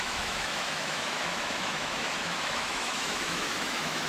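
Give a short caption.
A steady, even rushing noise that starts and stops abruptly.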